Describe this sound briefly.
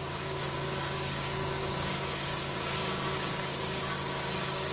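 Pressure washer running steadily, its twin-headed turbo lance blasting a jet onto block paving: a constant hiss of spray on the blocks over a steady machine hum.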